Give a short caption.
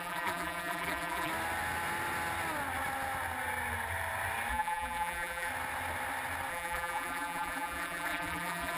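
Suzuki Hayabusa inline-four motorcycle engine of an autograss special, heard onboard, running hard at high revs on the dirt track.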